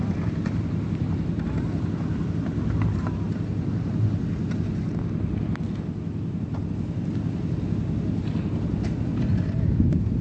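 Steady drone of a construction machine's engine running on a concrete-pouring site, with scattered short clinks and scrapes of shovels and hoes working the wet concrete.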